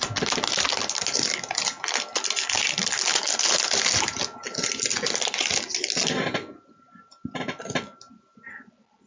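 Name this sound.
foil wrapper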